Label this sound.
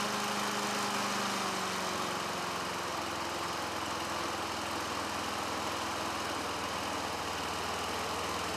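lawn mower engine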